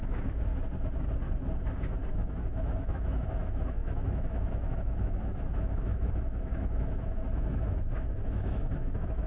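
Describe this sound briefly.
Steady cabin noise inside a moving TransJakarta bus: a deep engine and road rumble with a faint steady hum running under it.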